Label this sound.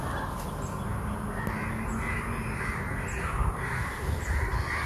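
bird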